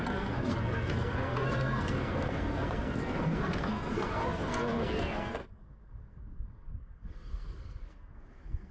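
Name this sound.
background voices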